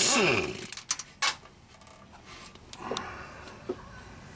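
Hand-tool work on the camshaft gear bolts of a small-block Chevy 350: a short, loud burst that falls in pitch as it stops right at the start, then scattered light metallic clicks and taps.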